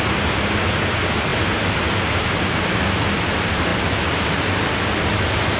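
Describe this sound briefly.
Steady hiss of rain falling over a town, even and unbroken, with a low rumble of road traffic underneath.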